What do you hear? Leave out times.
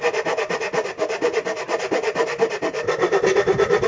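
Hand saw cutting along a wooden beam with quick, even back-and-forth strokes. A rasping scrape repeats with each stroke.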